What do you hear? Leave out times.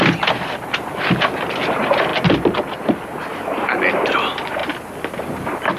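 Scattered knocks and thuds of wooden barrels and lids being handled, with a hushed voice, over the steady hiss of an old film soundtrack.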